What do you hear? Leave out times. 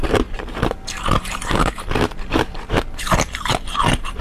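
Clear ice cubes bitten and chewed, a continuous run of sharp, irregular crunches, picked up close by a clip-on lavalier microphone.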